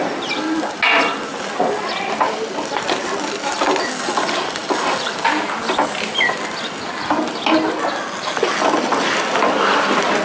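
Chicken skewers sizzling on a grill over hot embers, with frequent small crackles and pops. Two sharper, louder clicks stand out, one about half a second in and one about seven seconds in.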